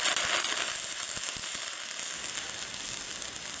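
Stick-welding arc of a 6010 electrode on DC from an Everlast Cyclone 312 inverter welder, a steady, dense crackling sizzle that starts abruptly and holds throughout, as a weld is run on a quarter-inch steel T-joint.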